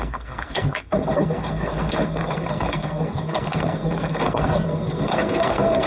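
Brother sewing machine stitching a seam through layered bag fabric: a few sharp clicks, then about a second and a half in the motor starts and runs at a steady speed, humming with rapid needle ticking.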